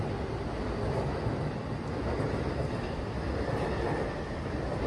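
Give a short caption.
JR East E233 series electric commuter train running along the platform.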